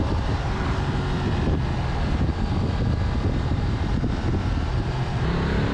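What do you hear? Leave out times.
Ducati Monster's V-twin engine running on the road, heard over heavy wind noise on the microphone.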